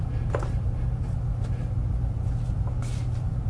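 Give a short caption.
Oreck XL upright vacuum running with a steady low drone.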